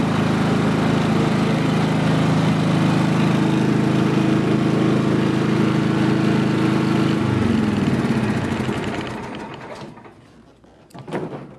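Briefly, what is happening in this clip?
John Deere LT155 lawn tractor engine running steadily.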